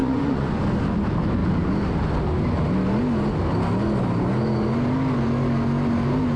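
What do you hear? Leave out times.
Dirt late model race cars' V8 engines running hard around the dirt track, several cars together.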